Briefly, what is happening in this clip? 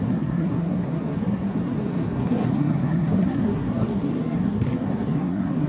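Cabin noise of an Airbus A380 taking off, heard from a window seat: its four engines at takeoff thrust as a steady low rumble while the jet leaves the runway and climbs.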